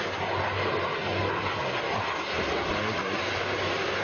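Jet aircraft engines heard as the planes fly past: loud, steady jet noise with a low hum underneath.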